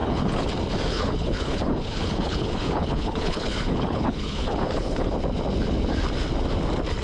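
Wind rushing over the microphone, mixed with bicycle tyres rolling over a loose dirt-and-gravel road at speed on a descent. A steady, dense noise.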